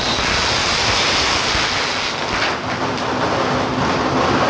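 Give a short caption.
A long string of firecrackers going off in a dense, continuous crackle.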